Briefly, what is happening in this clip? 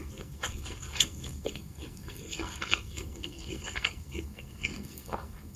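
A person chewing mouthfuls of stir-fried Thai basil minced pork and rice: quiet chewing with many small wet clicks, taken close to the microphone.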